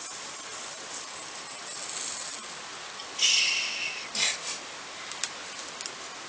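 Rosin flux sizzling as a soldering iron tins stranded wires, a faint hiss with a louder hiss about three and a half seconds in, followed by a few small clicks.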